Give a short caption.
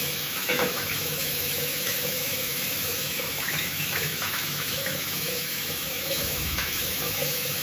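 Bathroom tap running steadily into a sink while a man splashes water on his face, rinsing shaving lather off between shaving passes, with a few brief splashes.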